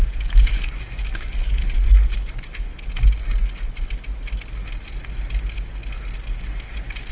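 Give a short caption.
Downhill mountain bike ridden fast over a rough dirt and rock trail, heard from a helmet camera: wind buffets the microphone while the tyres crunch over the ground and the bike clatters over bumps.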